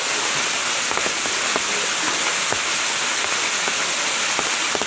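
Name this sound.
waterfall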